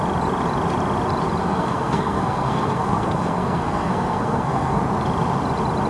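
Steady low background noise, with faint high chirps and a few light ticks now and then.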